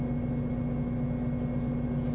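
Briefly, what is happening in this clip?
Solaris Urbino 18 articulated bus's Euro 6 diesel engine pulling under load.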